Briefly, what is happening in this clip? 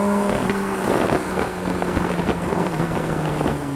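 Kawasaki ZX-10R's inline-four engine running under way, its note climbing and falling with the throttle several times over.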